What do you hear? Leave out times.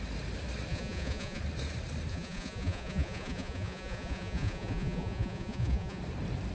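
Small sea waves lapping in a calm bay, a steady wash with wind rumbling low on the microphone.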